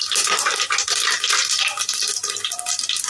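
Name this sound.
frying spices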